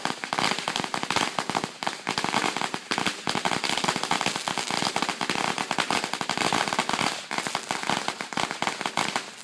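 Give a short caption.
Firecrackers going off on the ground in a long unbroken run.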